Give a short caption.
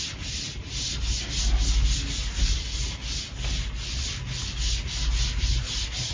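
Chalkboard being wiped with a handheld board duster.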